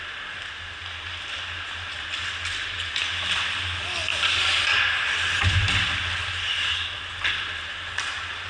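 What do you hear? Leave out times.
Ice hockey play heard from the goalie's position: skate blades scraping the ice and scattered stick and puck clicks and knocks over a steady low rink hum.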